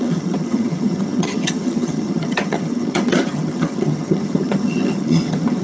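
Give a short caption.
LEGO bricks being handled and pressed onto a baseplate: scattered small plastic clicks and taps.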